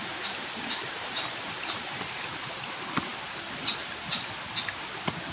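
Footsteps climbing a stone and leaf-litter trail: a short crunch about twice a second, with a pause near the middle, over a faint steady hiss.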